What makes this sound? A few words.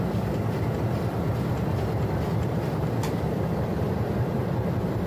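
locomotive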